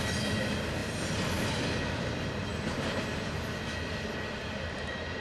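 Rear of a double-stack intermodal freight train rolling away: steady rumble and rattle of the well cars' wheels on the rail, slowly fading as the last car recedes.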